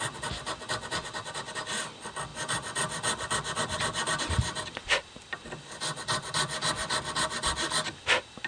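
A small half-round Swiss Grobet needle file (#00 cut) rasps in repeated strokes across a knife handle, sinking a carved line deeper and feathering out its shelf. The filing pauses briefly twice, and a single low knock sounds about halfway through.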